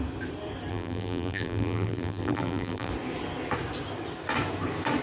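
A hand stirring dry flour on a plate: faint rubbing with a few light clicks, about two and a half seconds in and twice near the end.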